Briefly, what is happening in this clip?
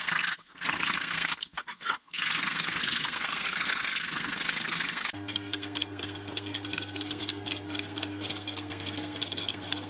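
Sandpaper rubbing back and forth over a wooden straight-razor handle in long steady strokes, with a few short pauses.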